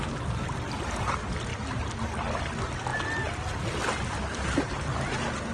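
Water sloshing and splashing around a dog swimming in shallow water, with wind on the microphone and a low steady engine drone underneath.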